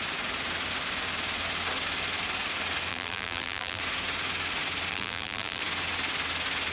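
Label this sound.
excavator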